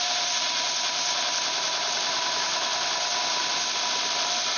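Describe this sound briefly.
Belt grinder running with a cast iron brake rotor held against its abrasive belt.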